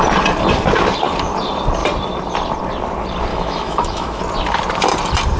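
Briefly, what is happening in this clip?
Bicycle rolling slowly over interlocking paving stones: a low rumble of tyres with scattered clicks and light knocks as it crosses the joints.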